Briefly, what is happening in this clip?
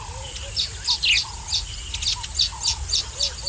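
Night-time chorus of small calling animals.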